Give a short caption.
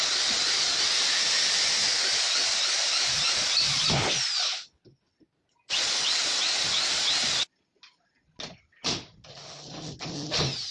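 Corded electric drill drilling into an aluminium door frame, in two runs with a whine.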